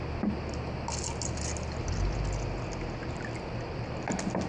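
Water being poured into a plastic cup to fill it, a low trickling noise with a few light knocks and clicks from handling the cup.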